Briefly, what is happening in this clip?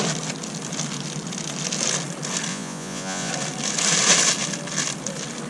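Handling and fitting of a unicycle's seat clamp and saddle: scattered small clicks and knocks over a steady hiss.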